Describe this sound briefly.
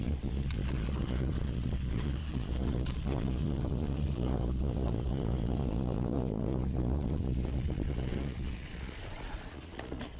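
Wind buffeting a GoPro's microphone over the rolling noise of a Yeti SB5 mountain bike's tyres on a dirt trail, a loud steady rumble with a few small clicks and rattles.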